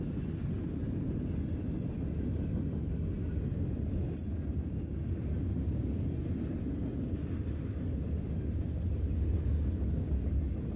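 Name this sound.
freight train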